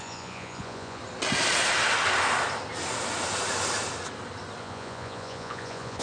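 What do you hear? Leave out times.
Underwater recording of a manatee.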